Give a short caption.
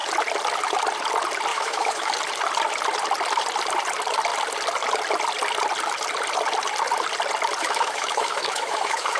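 Running water trickling and splashing steadily, light and without a deep rumble.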